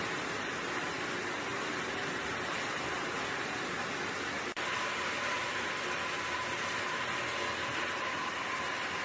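Steady noise of cassava washing and peeling machinery: water spraying and churning over the roots in the washing tank, with motors running. After a brief dropout about halfway, the machine noise goes on with a steady whine added.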